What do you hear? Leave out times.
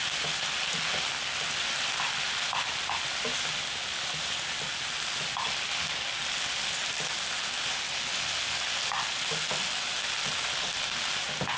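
Sweet potato stems and sliced onion sizzling steadily as they stir-fry in a nonstick frying pan.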